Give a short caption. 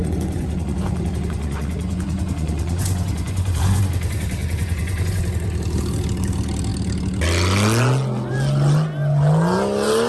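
An off-road SUV's engine runs at a steady pitch under load.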